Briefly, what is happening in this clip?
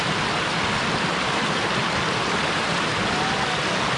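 River water rushing and splashing over rocks in a small rapid: a steady, even rush of white water.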